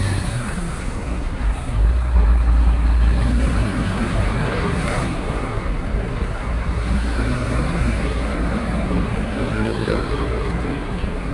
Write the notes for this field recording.
Walking on the road （ZhongShan N.Rd.）from Nong'an St. to Jinzhou St., Traffic Sound, Binaural recordings, Zoom H4n + Soundman OKM II